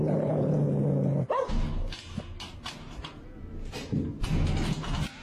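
A dog growling steadily, which stops about one and a half seconds in. It is followed by a short rising squeal and then a run of sharp metallic clicks and rattles as a metal gate latch on a chain-link fence is worked.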